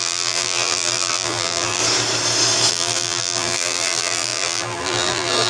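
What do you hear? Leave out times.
A sharpened steel pipe (a vacuum cleaner extension wand with a beveled end) shaving a spinning wooden spindle on a wood lathe: a rough scraping hiss that comes and goes as the tool bites, with a few short breaks, over a steady low hum.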